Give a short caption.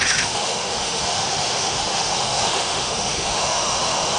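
Vacuum running.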